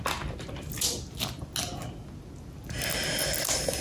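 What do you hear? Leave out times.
Boiled crawfish being peeled by hand: faint scattered clicks and crackles of the shell cracking and pulling apart.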